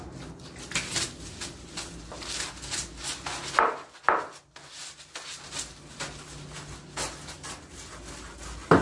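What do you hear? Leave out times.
Stiff-bristled floor brush scrubbing a wet, soapy tiled floor in repeated strokes, with a few sharper knocks now and then.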